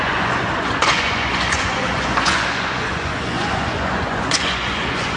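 Ice hockey play: skate blades scraping the ice under a steady hiss, with four sharp clacks of sticks on the puck, and players' voices calling out.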